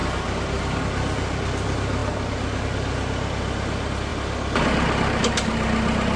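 A farm vehicle's engine running steadily, growing louder about four and a half seconds in, with a couple of sharp clicks just after.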